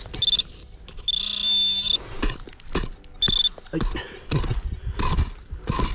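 A metal-detecting pinpointer beeps with a high steady tone while it is probed in a dig hole: a short beep about half a second in, a longer one around one and a half seconds in, and another short one at about three and a half seconds. From about two and a half seconds on, a pick-mattock chops into dry, stony soil several times with sharp knocks.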